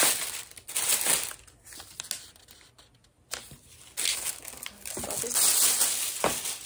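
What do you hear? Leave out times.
Thin plastic takeout bag and paper packaging being handled and opened.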